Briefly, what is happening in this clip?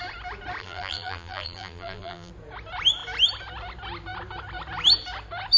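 Guinea pigs squeaking: short squeaks that rise steeply in pitch, often two or three in quick succession, over a dense patter of small clicks and rustles.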